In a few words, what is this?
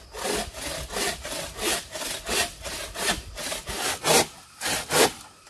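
saw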